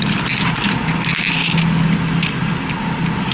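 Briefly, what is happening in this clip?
A handheld hard plastic fishing lure (a wobbler).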